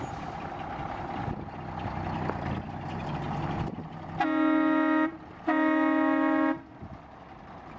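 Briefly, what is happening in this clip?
International DT466 inline-six diesel of a 1985 International S1900 truck running.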